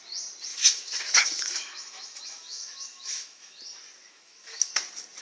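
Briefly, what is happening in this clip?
A small puppy playing with a dangled cloth: cloth flapping and rustling, with scuffs and handling noises, over faint high chirps.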